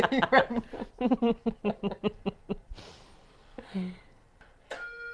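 Two women laughing together in rapid, even pulses for about three seconds, then trailing off into a breath. A steady held tone comes in about five seconds in.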